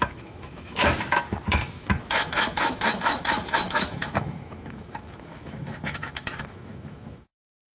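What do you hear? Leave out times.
Bolts and mounting hardware clicking and clinking against a seat's steel frame as the seat mounts are fitted and tightened.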